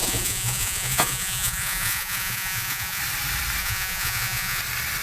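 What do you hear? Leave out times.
Chicken feet in chili sambal sizzling steadily in a hot wok, with a metal spatula stirring and scraping through them.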